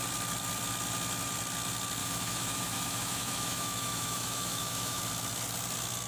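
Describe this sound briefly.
Fiat 640 tractor's four-cylinder diesel engine working steadily under load, driving a wheat thresher through its PTO. The engine's drone runs together with the thresher, and a high whine above them wavers slightly up and down.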